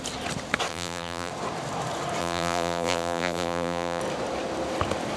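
Two dogs play-fighting on grass: scuffling with a few sharp clicks.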